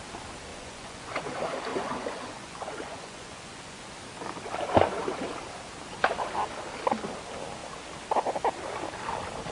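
Short bursts of splashing and clicking every second or two as a hooked wels catfish thrashes at the surface beside a float tube while the spinning reel is worked. The sharpest splash-like knock comes about four and a half seconds in.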